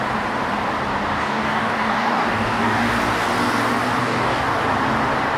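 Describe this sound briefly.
Steady road traffic on a wide multi-lane city boulevard.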